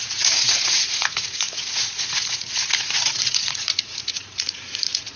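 Clear plastic bag and padded paper mailer crinkling as the bag, with a silver round inside, is pulled out of the mailer: many sharp crackles, dying down near the end.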